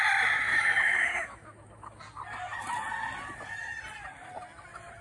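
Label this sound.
chicken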